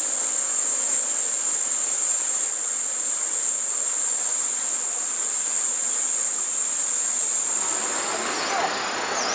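Insects buzzing in a steady, high-pitched chorus that stops abruptly about eight seconds in, leaving a softer hiss and a few faint short chirps.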